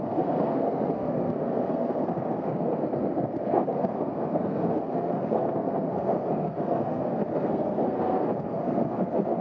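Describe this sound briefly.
Steady rush of wind over the microphone of a motorcycle riding at speed.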